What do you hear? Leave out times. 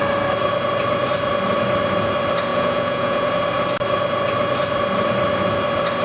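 JBF KW 765 automatic yarn ball-winding machine: its winding drive runs up to speed with a rising whine, holds a steady whine.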